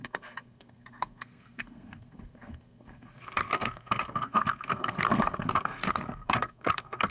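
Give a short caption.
Rapid clicking of a ratchet wrench on the 7 mm bolts holding the radio in the dash, among scattered clicks and rattles of tools and plastic parts.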